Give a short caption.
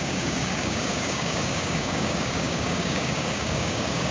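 Mountain stream rushing and splashing down small cascades between boulders, a steady loud rush of water.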